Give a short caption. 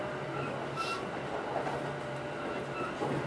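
Running sound of a Kintetsu 8810 series electric train heard from inside the car.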